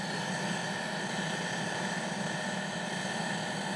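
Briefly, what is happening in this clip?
Butane canister gas torch burning steadily with an even hiss, its flame held on a refrigerator filter-drier joint to braze a leak.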